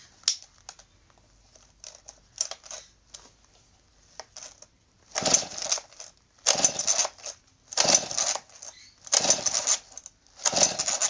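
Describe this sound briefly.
Stihl S10 two-stroke chainsaw being pull-started over and over with its recoil starter rope, each pull a short whirring rasp of the engine cranking over.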